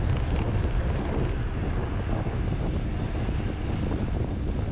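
Wind buffeting the microphone on a moving bicycle: a loud, steady low rumble.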